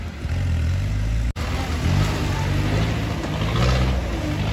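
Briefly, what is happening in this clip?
Off-road 4x4 engine revving hard again and again, rising and falling in pitch, as it claws up a steep dirt slope with its tyres spinning and throwing dirt.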